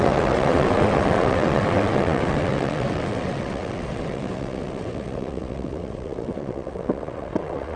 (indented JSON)
{
  "title": "花蓮市民有里, Hualien County - Waves",
  "date": "2016-12-14 16:02:00",
  "description": "Waves sound\nZoom H2n MS+XY +Spatial Audio",
  "latitude": "23.98",
  "longitude": "121.62",
  "timezone": "GMT+1"
}